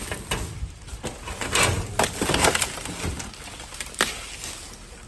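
Branches and undergrowth being pulled and dragged by hand, with irregular snaps and crackles of twigs and rustling leaves, loudest about one and a half to two and a half seconds in.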